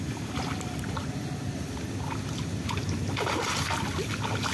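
A fish splashing and thrashing at the surface of the pond: one loud splash about three seconds in, and a smaller one near the end.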